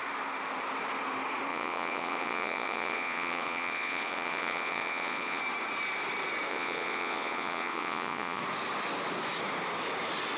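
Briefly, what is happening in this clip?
Boeing 737 twin jet engines at takeoff power as the airliner rolls and climbs away.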